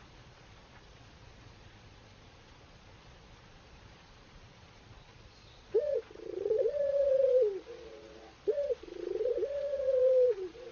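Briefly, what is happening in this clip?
Caged puter pelung (ringneck dove) cooing in low calls that fall in pitch.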